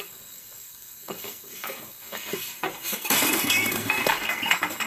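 Kitchenware falling and breaking: a run of clattering knocks builds about three seconds in into a loud crash of breaking pieces, with ringing chinks as they scatter, lasting nearly two seconds.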